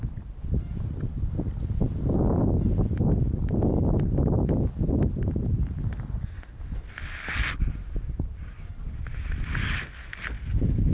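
Footsteps scuffing along a dirt path over dry leaves and twigs, with uneven rustling and rumbling close to the microphone. Two short, louder bursts of rustle come about seven and a half and nine and a half seconds in.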